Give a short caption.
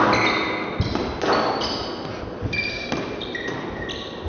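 Squash rally.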